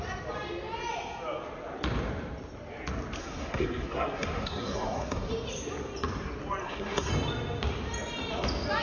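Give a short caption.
A basketball being dribbled on a hardwood gym floor during a youth game, the bounces echoing in the large hall, with indistinct voices of players and spectators calling out throughout.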